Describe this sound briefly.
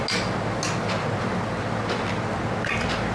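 Metal spoons clinking lightly against plates and bowls as people eat, a few scattered clicks.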